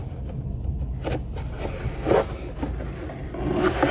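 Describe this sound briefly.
A cardboard box handled and turned in gloved hands: irregular scraping and rubbing of the cardboard, with a few light knocks.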